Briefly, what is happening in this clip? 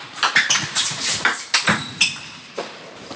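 Table tennis ball clicking off bats and table in fast doubles rallies, two spells of quick irregular hits.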